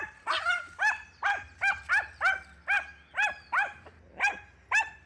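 Small dog barking rapidly and repeatedly, about two to three sharp barks a second, at a lizard it is confronting.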